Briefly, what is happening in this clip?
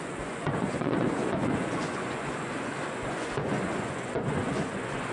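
Aerial firework shells bursting.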